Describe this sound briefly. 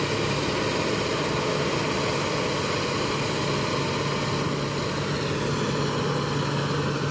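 Heavy diesel engines of a Case Steiger tractor pulling two K-Tec scraper pans and a Cat D8 dozer push-loading the rear pan, with a steady engine drone.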